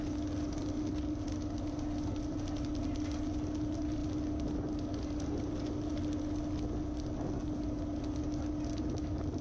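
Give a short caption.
A fishing boat's engine running steadily: a constant hum over a low rumble, with an even rushing noise from wind and water.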